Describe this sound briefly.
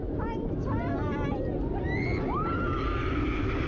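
Tigris launched steel roller coaster in motion, heard from the front seat: a continuous rumble of the train on the track and a rush of wind on the microphone.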